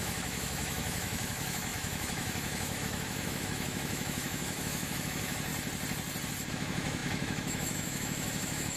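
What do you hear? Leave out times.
Band sawmill running steadily, its blade cutting lengthwise through a large teak log, with a constant mechanical drone and a steady high whine.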